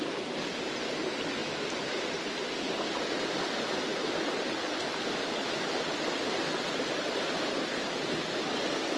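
Small rocky creek running steadily over its stones.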